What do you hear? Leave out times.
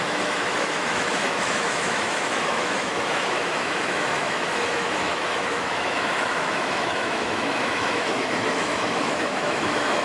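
Intermodal freight train of highway trailers on flatcars rolling past a grade crossing: a loud, steady running noise of steel wheels on the rails, with no break.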